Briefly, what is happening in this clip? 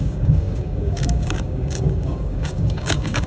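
Thin metal pry blade clicking and scraping in the seam between an iPhone 11's cracked display and its frame, as the glued screen is pried away.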